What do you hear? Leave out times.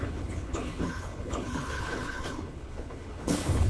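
Nishitetsu 5000 series electric train running on track, heard from on board.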